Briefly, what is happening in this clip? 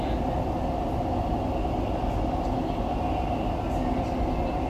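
Dubai Metro train running between stations, heard from inside the passenger car: a steady rumble of wheels on track with a faint steady hum.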